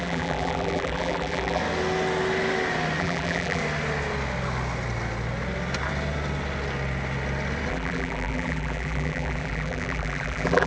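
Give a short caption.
1997 Komatsu SK07J skid steer loader's diesel engine running steadily while the machine drives and turns, with a whine that shifts up and down in pitch as it moves.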